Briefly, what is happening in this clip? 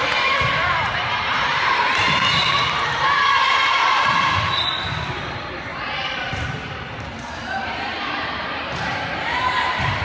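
Volleyball game in a gym: the ball being hit and bouncing on the hardwood floor in repeated knocks, with players and spectators shouting on and off.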